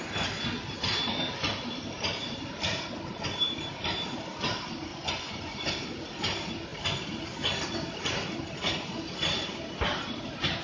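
Fully automatic airline cutlery and napkin packing machine running at speed: a steady mechanical clatter with a regular clack a little under twice a second as the machine cycles.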